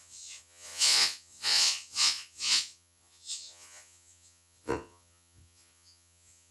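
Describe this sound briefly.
Pepper mill grinding black pepper over a plated crab dish.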